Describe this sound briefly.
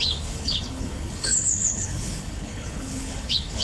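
Small birds chirping faintly in short, high, scattered calls.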